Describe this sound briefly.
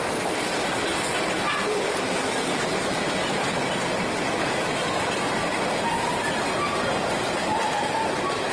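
Freight cars of a long mixed CN freight train, tank cars and covered hoppers, rolling past: a steady rush of steel wheels on the rails with clickety-clack over the rail joints. A faint high steady whine sits above the rolling noise.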